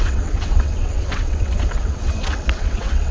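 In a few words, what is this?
footsteps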